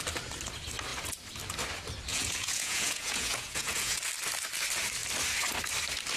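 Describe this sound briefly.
Dry palm fronds, leaves and sticks being dragged, shaken and piled by hand.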